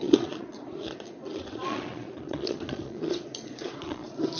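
A person biting into and chewing food, heard as scattered small clicks of eating.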